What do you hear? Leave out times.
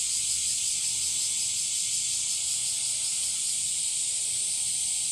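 Steady, shrill chorus of summer cicadas, a dense high hiss without a break.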